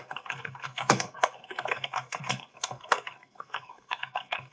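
Typing on a computer keyboard: a quick, uneven run of key clicks.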